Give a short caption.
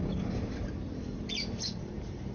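Lovebirds giving a few short, high-pitched squeaky chirps, scattered and brief, over a steady low rumble.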